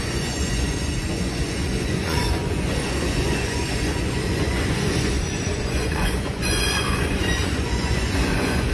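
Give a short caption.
Freight train cars rolling past over the crossing, a steady rumble of steel wheels on rail.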